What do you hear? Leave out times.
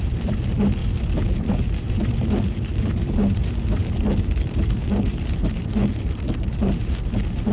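Car driving in rain, heard from inside the cabin: a steady rush of tyres on wet pavement and rain on the car.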